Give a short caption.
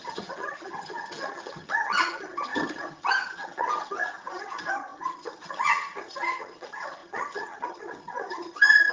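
A litter of two-week-old Old English Sheepdog puppies whimpering, squeaking and yipping, many short overlapping calls.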